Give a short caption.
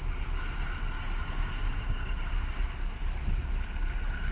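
Steady engine drone of a large container ship and the harbour tug working alongside it as they pass close by: a low rumble with a steady high whine over it. Wind buffets the microphone.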